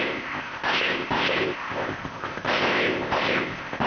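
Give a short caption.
M14 rifles firing 7.62 mm NATO rounds in a rapid-fire string.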